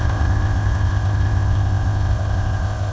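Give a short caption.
2019 BMW M4 Coupe's 3.0-litre twin-turbo inline-six starting up through its quad exhaust: a sudden loud catch with a brief rev flare.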